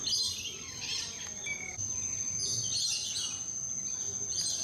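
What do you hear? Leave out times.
Many birds chirping and calling at once in an aviary.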